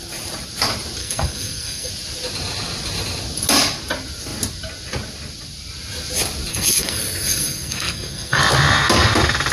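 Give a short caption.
Scattered light metallic clinks and scrapes from an unbolted automatic transmission being wriggled loose on a hydraulic floor jack.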